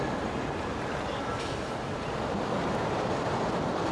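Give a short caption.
Sea waves washing on the shore.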